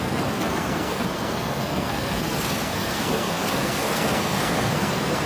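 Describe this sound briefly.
Small ocean waves washing and breaking near shore, with wind rushing over the microphone.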